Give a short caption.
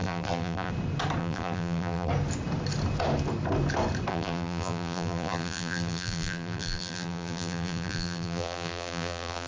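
A bunch of keys jangling and clicking as a key is worked into a door lock: a run of small metal clicks and rattles.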